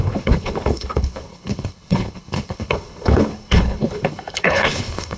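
Handling noise from the phone camera being picked up and moved: irregular knocks and taps with short bursts of rubbing.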